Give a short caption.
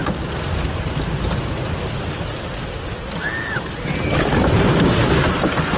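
Tracked vehicle running over dry grass and driving into a stream, with a steady rumble and wind on the microphone.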